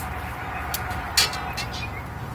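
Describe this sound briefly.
Vegetables sizzling in a perforated grill wok over a lit gas grill.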